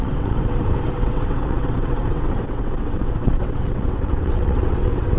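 Royal Enfield Himalayan's 411 cc single-cylinder engine running steadily while the bike cruises at road speed, with wind noise over the microphone.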